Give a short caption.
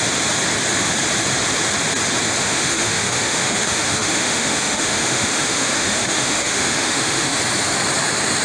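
Creek water rushing steadily over a low concrete dam and down a rocky run of whitewater.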